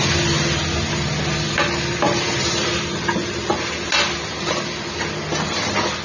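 A steel ladle stirring mutton pieces in thick masala in an aluminium pressure cooker, over a low sizzle of frying. The ladle knocks against the pot a few times, the sharpest knock about three and a half seconds in.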